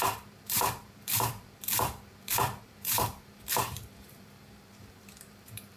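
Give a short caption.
Chef's knife chopping vegetables, including garlic chives, on a wooden cutting board.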